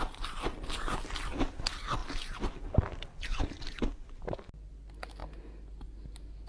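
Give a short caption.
Close-miked crunching and chewing of mouthfuls of white freezer-frost ice, many sharp crunches in quick succession.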